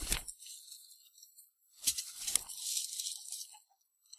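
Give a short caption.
Leftover kitchen scraps being tipped and knocked out of a metal pail onto wood-chip bedding: a few short noisy bursts.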